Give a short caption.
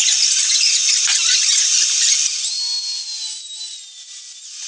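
Horizontal milling machine fly-cutting the teeth of a solid brass escapement with a hand-ground high-speed-steel tool, a steady high-pitched hiss of cutting.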